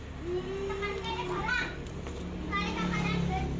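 Children's voices, talking and calling out, with one long drawn-out call in the first two seconds.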